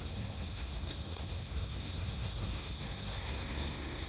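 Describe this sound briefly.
Steady, high-pitched chorus of night insects in the Amazon rainforest, a continuous shrill trill with no let-up, broken by a few short sharp ticks.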